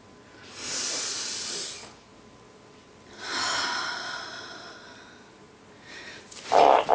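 A woman's loud breathing: a sharp hissing intake of breath about half a second in, then a long breath out through the open mouth that fades away. Near the end a much louder rasping, crackling sound starts.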